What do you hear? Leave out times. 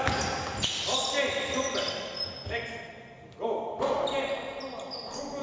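A basketball bouncing on a hardwood court and sneakers squeaking during a live five-on-five drill, with shouted voices, echoing in a large hall.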